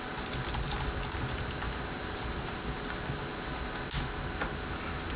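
Computer keyboard typing: irregular runs of quick keystrokes with short pauses between them, a last flurry near the end.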